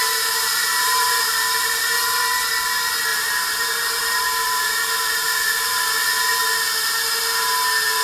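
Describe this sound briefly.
Eachine Turbine QX70 micro FPV quadcopter in flight: a steady high-pitched whine from its small motors and propellers, the pitch wavering slightly up and down.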